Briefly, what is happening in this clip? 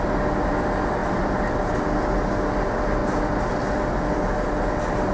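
Steady hum and rumble of a EuroCity passenger train pulling slowly out of the station. The noise stays even throughout, with a faint constant tone in it and no wheel clicks.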